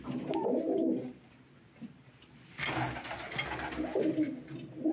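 Domestic pigeons cooing, a few low rolling coos: one about a second in and more near the end, with a brief rustle of feathers or handling about three seconds in.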